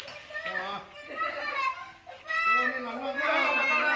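Several people talking over one another, with children's high voices among them.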